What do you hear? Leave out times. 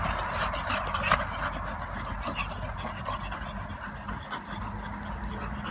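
A bull terrier and a Staffordshire bull terrier panting and scuffling in rough play, with many short, irregular clicks and rustles.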